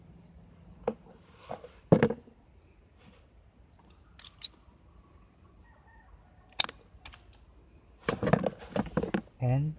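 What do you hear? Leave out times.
Small birds chirping faintly over quiet outdoor air.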